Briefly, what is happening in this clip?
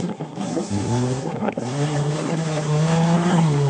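Off-road trial buggy's engine revving hard under load as it climbs a steep rocky slope.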